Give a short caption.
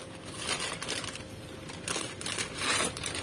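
Plastic courier mailer bag and black bubble wrap being cut and torn open by hand: irregular crinkling, rustling and tearing of plastic.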